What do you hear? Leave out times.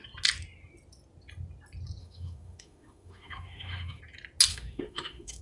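A person eating fried chicken by hand close to the microphone.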